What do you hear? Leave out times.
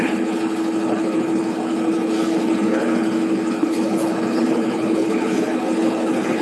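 Hydraulic pump of an FIE universal testing machine running with a steady hum as it drives the ram during a tension test.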